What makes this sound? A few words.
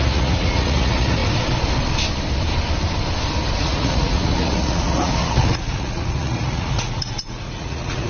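engine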